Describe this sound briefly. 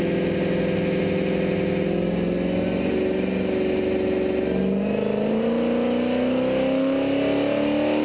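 Kenne Bell twin-screw supercharged V8 of a Ford F-150 SVT Lightning running steadily on a chassis dyno.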